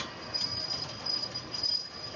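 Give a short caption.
Ride-on miniature train running along its narrow-gauge track.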